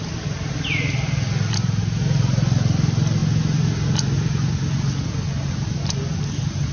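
Low, steady engine rumble of a passing motor vehicle, swelling to its loudest about two and a half seconds in and easing off. A short falling chirp sounds about half a second in.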